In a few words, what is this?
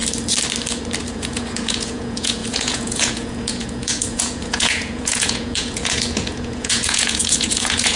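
foil wrapper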